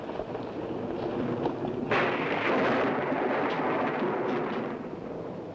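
Thunder: a sudden crack about one and a half seconds in that rumbles on and fades over the next few seconds, over a steady storm noise.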